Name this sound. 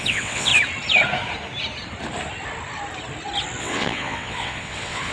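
bird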